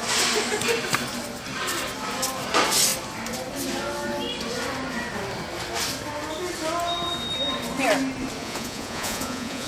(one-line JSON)
{"title": "The Home Depot Emeryville 5", "date": "2010-11-18 03:10:00", "description": "The Home Depot Emeryville", "latitude": "37.83", "longitude": "-122.28", "altitude": "8", "timezone": "US/Pacific"}